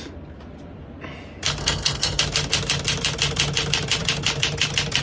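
1957 Tower President portable manual typewriter being typed on: a fast, even run of key strikes, about seven a second, starting about one and a half seconds in. It sounds not too loud and a little muffled, like a well-oiled machine in good working order.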